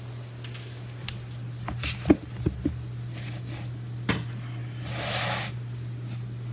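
Handling noise as the recording device is set in place: a few light clicks and knocks in the first half, then a brief rustle near the end, over a steady low hum.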